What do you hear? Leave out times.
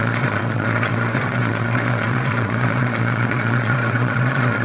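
Metal lathe running at a steady speed while a single-point threading tool takes a light scratch pass on a steel rifle barrel's muzzle: a steady hum of motor and gearing with faint ticking from the cut.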